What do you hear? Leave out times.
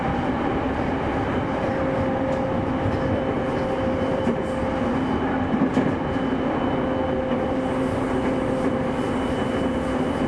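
E231-series electric train running, heard inside a motor car.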